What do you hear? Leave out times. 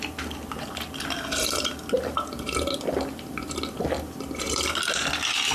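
Close-miked eating.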